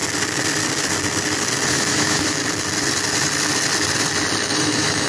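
MIG welding arc on aluminum, burning steadily with an even hiss and buzz.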